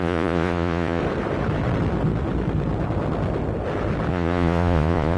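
Artillery barrage: a loud, steady, dense rumble of shell bursts with no break, starting abruptly as the narration stops.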